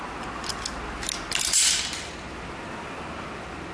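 Hand solar-cable stripper at work on a 3.5 mm² solar cable: a few small sharp clicks of the jaws closing, then a short scraping rasp about two seconds in as the insulation is pulled off.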